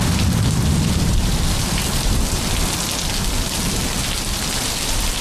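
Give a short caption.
Heavy rain pouring onto gravel and pavement in a steady hiss.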